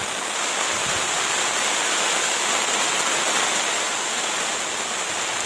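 Steady rain falling, an even hiss throughout, with a few dull low thuds underneath from a hoe digging into wet soil.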